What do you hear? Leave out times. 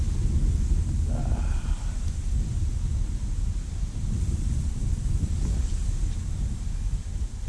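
Strong wind buffeting the microphone: a loud, steady low rumble that rises and falls with the gusts.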